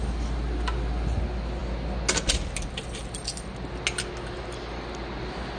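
A bunch of keys jangling in a hand as a door is handled, in two clusters of sharp clinks about two and a half and four seconds in, over the steady low hum of mechanical-room equipment.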